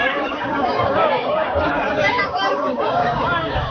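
Several people talking over one another: crowd chatter with many voices at once.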